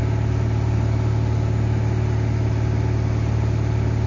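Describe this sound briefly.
Piston engine and propeller of a high-wing light aircraft running steadily in level flight, heard from inside the cabin as an even, unchanging drone.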